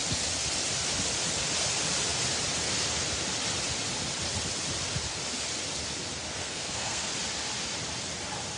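Hurricane-force wind and driving rain: a steady, hissing rush of noise with no breaks.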